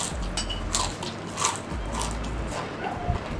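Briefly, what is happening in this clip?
Ghost pepper potato chip bitten with a sharp crunch.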